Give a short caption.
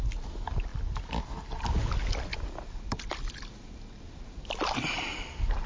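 Shallow water splashing and sloshing in irregular swishes as a wading angler lowers a flathead into the water to release it and walks on through the shallows.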